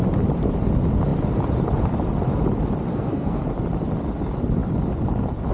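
Wind buffeting the microphone of a downhill skier's point-of-view camera, a steady loud rushing, with the skis running over packed, groomed snow underneath.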